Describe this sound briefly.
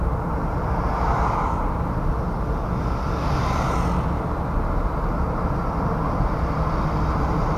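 Steady low rumble of a car driving in city traffic, engine and tyre noise together.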